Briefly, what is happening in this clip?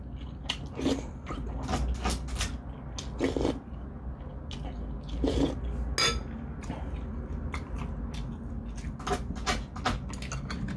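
A man chewing mouthfuls of rice and side dishes, with metal spoon and chopsticks clicking against the bowls now and then. A few of the clicks are sharp and loud.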